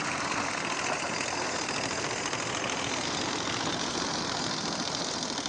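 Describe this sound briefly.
Horse-drawn sickle bar mower running through thick hay, its reciprocating knife giving a fast, steady clatter that grows louder as the team comes closer.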